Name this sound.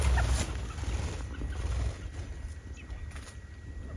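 quail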